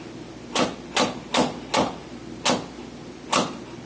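Chef's knife slicing through a rhubarb stalk onto a wooden cutting board: six sharp knocks of the blade hitting the board, the first four about every half second, then two more spaced wider apart.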